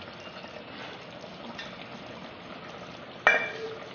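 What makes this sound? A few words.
simmering curry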